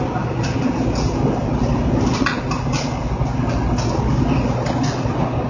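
Steady low rumble of a commercial kitchen's extractor hood running, with a few light clicks and clinks of utensils at the counter.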